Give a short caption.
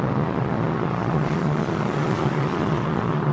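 Suzuki Swift Sport ZC33S's 1.4-litre turbocharged four-cylinder, fitted with an upgraded stock-shape turbo, running hard at speed, heard from inside the cabin as a steady engine drone.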